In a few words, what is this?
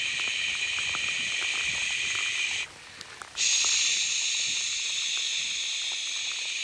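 rain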